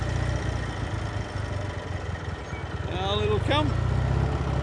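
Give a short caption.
Engine of a small open vehicle running as it drives slowly across a grass showground.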